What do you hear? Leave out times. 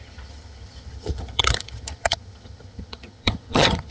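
Handling noise from a phone and a plastic tub: scattered clicks, crackles and rustling in two clusters.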